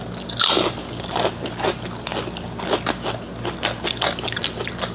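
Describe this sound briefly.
Close-miked eating by two people: crunchy bites and chewing of fried Indian food and crisp papad fryums, a steady patter of small crunches.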